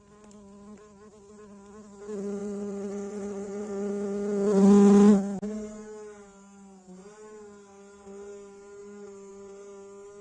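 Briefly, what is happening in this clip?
A flying insect buzzing, its drone wavering slightly in pitch.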